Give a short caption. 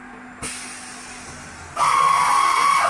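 Laser tube-cutting machine working an H-section profile.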